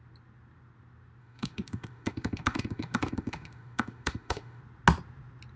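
Typing on a computer keyboard: after a short pause, a quick run of keystrokes for about three seconds, then one louder single keystroke about five seconds in.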